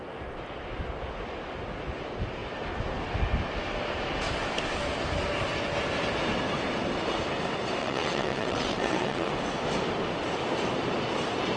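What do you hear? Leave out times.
A train passing on the JR Hokuriku Main Line.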